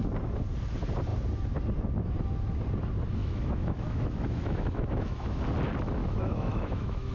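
Loud, steady wind buffeting the microphone on the bow of a speeding motorboat, mixed with the rush and splash of choppy sea around the hull.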